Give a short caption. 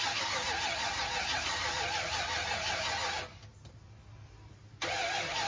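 Starter of a 1987 Ford Ranger's swapped-in 302 V8 cranking the cold engine in three bursts.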